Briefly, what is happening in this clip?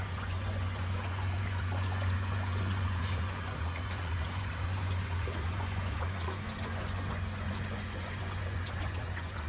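Water trickling and lapping against an aluminum boat's hull, over a steady low hum.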